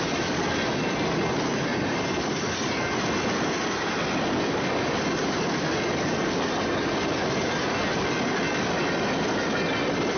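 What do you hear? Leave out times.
Freight train of tank cars and steel-coil cars rolling past, with the steady rumble and rattle of wheels on the rails.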